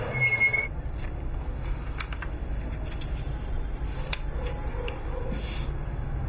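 Steady low room hum with a few faint scattered clicks and rustles from a small notebook being handled. About half a second in, a louder rushing noise and a short high tone cut off.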